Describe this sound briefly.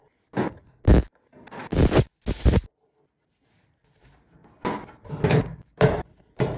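Hammer tapping a sheet-steel patch panel into the cab's old fuel-filler hole, in short bursts of blows, with longer stretches of scraping and rubbing on the metal.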